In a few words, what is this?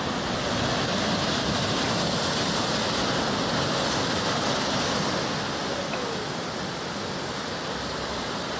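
ocean waves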